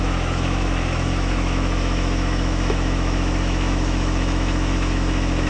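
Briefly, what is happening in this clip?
John Deere 1025R compact tractor's three-cylinder diesel engine running steadily, driving the hydraulic pump.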